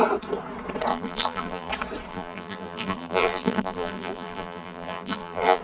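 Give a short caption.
Close-miked eating: a person chewing and slurping soft rice noodle rolls in chili sauce, with many short, irregular wet mouth sounds throughout.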